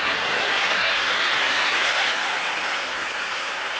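Crowd noise from a large congregation, a steady, indistinct wash of many people murmuring and praying at once with no single voice standing out, easing off a little after about two seconds.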